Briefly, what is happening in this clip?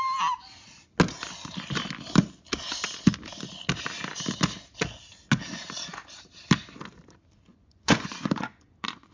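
Handling noise as plastic toys and the phone are moved about: rustling, scraping and knocks.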